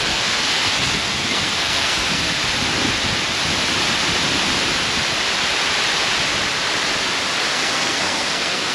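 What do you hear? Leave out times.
Waterfall: a steady, even rush of falling water.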